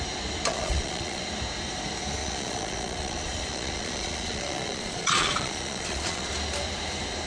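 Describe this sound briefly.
Egg frying in a steel pan over a gas burner, a steady sizzle throughout.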